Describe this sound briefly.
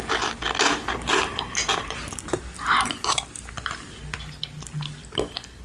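Close-up chewing of Maltesers, the crisp malted-milk centres crunching between the teeth.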